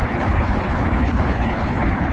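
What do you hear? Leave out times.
Road traffic on a multi-lane city road: cars passing with steady tyre and engine noise, swelling a little as vehicles go by.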